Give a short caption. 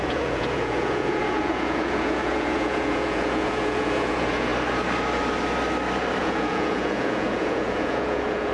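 Sherp N 1200's 1.8-litre three-cylinder Doosan diesel engine running steadily under load as the amphibious UTV drives close by and climbs away, a steady drone with a high whine held over it.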